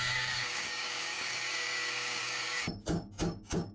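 Ryobi angle grinder cutting a line along the corroded metal grease packer on a boat's propeller shaft, a steady grinding that stops sharply about three seconds in. Hammer blows on the packer follow, about three a second, to crack the cut casing open.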